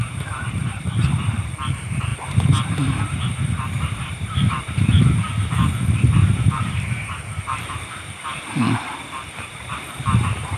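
Night-time chorus of frogs croaking in short scattered calls over a steady high insect trill, with irregular low rumbling and thumps from the handheld camera as it moves through the undergrowth.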